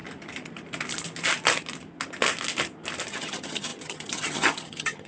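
Crinkly plastic packaging rustling and clicking in irregular bursts as a small clear plastic jewellery box is handled and opened.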